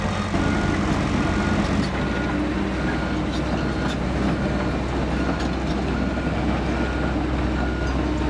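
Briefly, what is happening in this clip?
Diesel engines of heavy earthmoving machinery, excavators and a telehandler, running steadily.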